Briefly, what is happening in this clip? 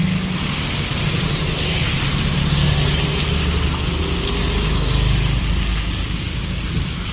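Motor scooters and cars passing on a wet, flooded road, their tyres hissing through the water over the engines' hum, with wind buffeting the microphone.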